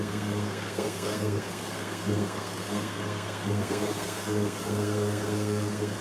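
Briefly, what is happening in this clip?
Kärcher electric pressure washer running steadily: its motor and pump hum under the hiss of the high-pressure water jet spraying a plastic sun lounger.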